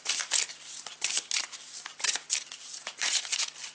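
A deck of tarot cards being shuffled by hand: irregular runs of quick card slaps and swishes, with one sharper snap about three seconds in.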